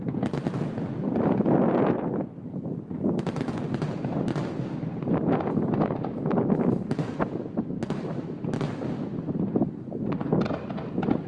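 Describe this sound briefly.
Aerial fireworks shells bursting.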